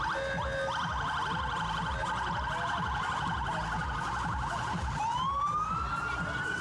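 Police car siren sounding a fast warble, then switching about five seconds in to a rising wail that cuts off abruptly near the end, over a low street-traffic rumble.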